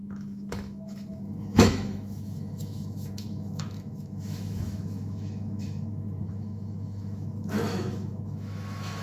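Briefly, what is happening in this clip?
Kitchen worktop handling.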